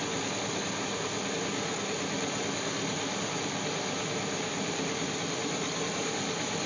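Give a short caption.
Band sawmill running steadily as its blade saws through a mahogany log, a loud, unchanging mechanical noise.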